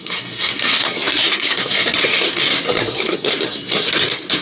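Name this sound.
handling noise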